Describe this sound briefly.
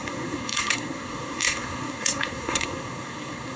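An airsoft TT-33 gas pistol, aimed into a chronograph, gives several light clicks as its trigger and action are worked.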